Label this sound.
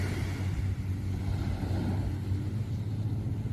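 waves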